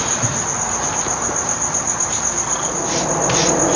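Crickets chirping in a steady, continuous high trill. A faint low hum comes in near the end.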